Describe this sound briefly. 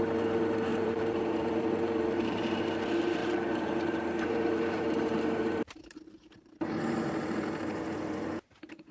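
Manual milling machine's spindle and gear train running with a steady whine while drilling into a welded metal bracket with a twist drill, a hole saw and a step drill. It comes in several stretches broken by short silences.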